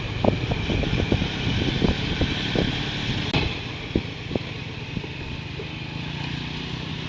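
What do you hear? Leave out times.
Motorcycle engine running steadily on the move, heard from the bike itself, with road and wind noise and scattered short knocks.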